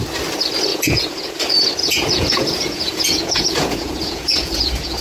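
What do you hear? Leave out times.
A shovel digging into soil around a shrub's roots.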